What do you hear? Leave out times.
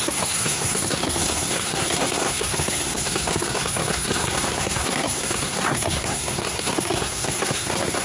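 Vegetables frying in butter in a pan over a wood campfire: a steady, dense sizzle, with the fire crackling beneath.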